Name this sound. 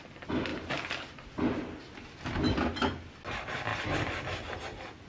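plastic bag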